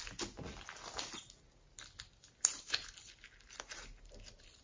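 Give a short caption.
Hands kneading, poking and stretching glossy slime mixed with foam beads: irregular sticky clicks.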